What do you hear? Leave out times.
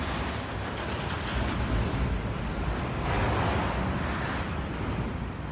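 Strong storm wind buffeting the microphone.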